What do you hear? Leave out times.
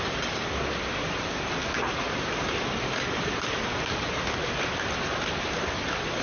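Light, irregular clicks and ticks of enamelled copper wire being handled and pushed into the slots of an electric water pump motor's stator during rewinding, over a steady hiss.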